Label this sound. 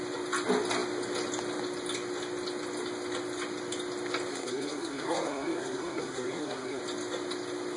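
pet fountain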